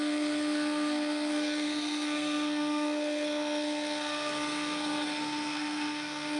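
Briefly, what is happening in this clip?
Ganglong multi-head CNC wood router, its spindle motors running with a steady high whine while the bits cut grooves into a solid wood door panel.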